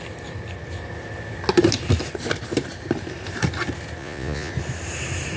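Small cardboard product boxes being handled and shifted inside a cardboard shipping carton: a run of sharp knocks and taps about one and a half seconds in, and a brushing scrape near the end.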